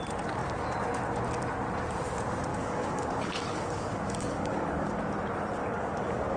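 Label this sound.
horse tack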